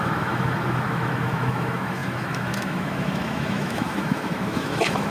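Steady outdoor background hum and rumble, then two sharp clicks close together about five seconds in.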